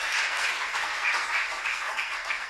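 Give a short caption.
Small audience applauding, many hands clapping, fading out.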